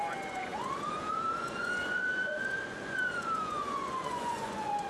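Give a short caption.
Emergency vehicle siren on a wail, heard from inside the responding vehicle.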